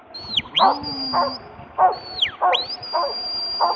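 A huntaway barks steadily, about one bark every half second, as it drives sheep up a hill in a straight hunt. Over the barking, the handler's sheepdog whistle sounds commands: four notes, each a sharp fall or a rise into a long held tone.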